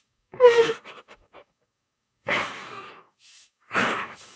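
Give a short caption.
A woman breathing in audible gasps and sighs, about five breaths with short silences between them.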